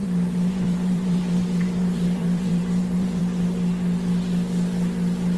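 Steady low electrical hum: one unchanging tone with fainter overtones above it.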